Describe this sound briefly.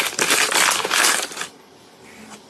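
Dry cracked wheat (jareesh) poured from a glass cup into a glass bowl.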